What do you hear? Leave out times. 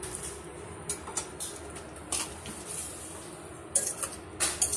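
Metal spoon stirring watery curry gravy in a steel kadai.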